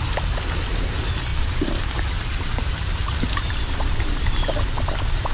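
A miniature Whopper Plopper topwater lure gurgles and plops faintly across the surface as it is reeled in. Light scattered ticks come from the baitcasting reel, and a low wind rumble sits on the microphone.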